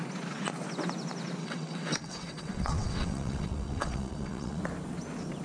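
Field hockey stick striking and stopping a hard ball on artificial turf: a few sharp clacks about a second apart, over a steady low hum and outdoor noise.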